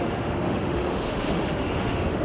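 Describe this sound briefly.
Steady rush of river water, with the whir of a 1/10-scale Gmade GS02F Buffalo TS pickup crawler's motor and drivetrain and a few light ticks of its tyres on rock as it crawls over the rocks.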